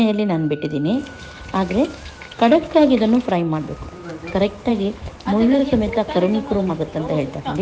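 Masala-coated fish deep-frying in hot oil, a steady sizzle, with a wooden spatula scraping against the pan as the fish is turned. A woman talks over it, and her voice is the loudest sound.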